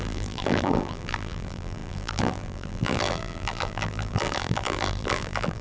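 Scattered mechanical clicks and knocks from a Honda Activa scooter being handled, with a louder knock just under a second in and a quick run of clicks near the end.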